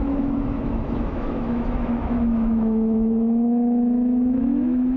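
Pratt & Whitney PW1500G geared turbofan on a taxiing Airbus A220 giving its well-known howl: a loud, steady droning tone over engine rumble. The tone sags lower about one and a half seconds in, gains higher overtones, and glides back up near the end.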